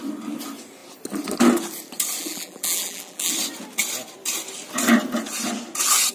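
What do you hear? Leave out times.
Stones knocking and clinking together as they are set by hand in a foundation pit, with short scraping sounds between the knocks; the knocks are irregular.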